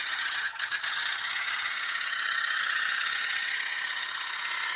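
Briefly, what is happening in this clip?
Homemade pop-pop boat's candle-heated foil boiler steaming and sputtering as it drives the boat along, a steady high, noisy sound that starts suddenly.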